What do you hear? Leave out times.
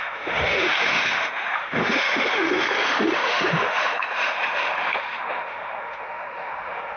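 Water splashing as a person wades through a shallow river, over the steady rush of the flowing current.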